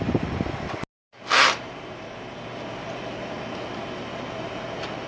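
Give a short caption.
Cordless drill-driver whirring in short bursts as it drives screws into an air conditioner's control board housing.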